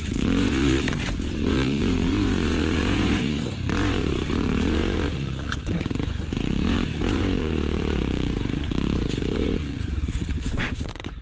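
Trail motorcycle engine revving up and down over and over, its pitch rising and falling in quick surges, with a few knocks; it eases off near the end.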